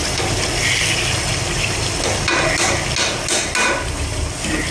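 Semolina halwa bubbling in a pot at the boil over a steady low rumble. A little past two seconds in, a spatula knocks and scrapes against the pot about five times in quick succession while stirring.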